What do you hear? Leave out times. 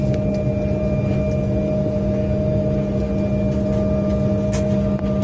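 Steady cabin drone inside an Embraer 175 twin-jet on the ground at low power: a hum with several steady tones.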